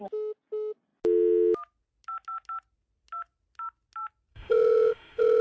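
Phone keypad tones as a number is dialled: about ten short two-note beeps at uneven spacing. Near the end comes a double-burst ringing tone as the call rings through.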